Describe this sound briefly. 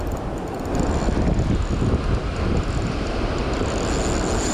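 Surf washing against a seawall.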